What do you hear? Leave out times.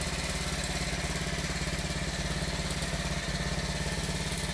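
1967 Aermacchi Harley-Davidson Sprint SS 250's horizontal single-cylinder four-stroke engine, built to take a 74 mm piston, idling steadily.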